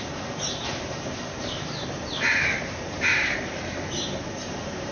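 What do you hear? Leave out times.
Crows cawing.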